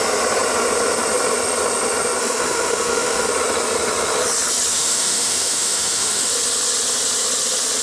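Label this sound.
jet engine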